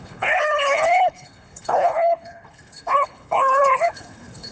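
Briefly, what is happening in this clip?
Beagles giving voice, typical of hounds trailing a rabbit's scent.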